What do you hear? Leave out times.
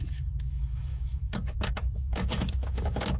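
Irregular metallic clicks and clinks of hand tools working on the clutch pedal bracket bolts under a car's dashboard, over a low steady rumble.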